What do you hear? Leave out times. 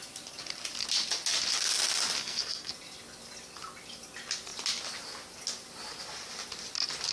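A zip-top plastic bag crinkling and dry rice rustling inside it as the bag is opened and the rice is scooped. There are scattered sharp crackles.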